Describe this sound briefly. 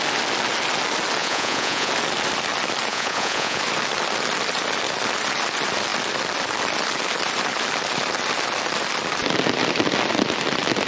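Heavy rain falling steadily on a tarp overhead and on muddy ground, a dense even hiss with no thunder.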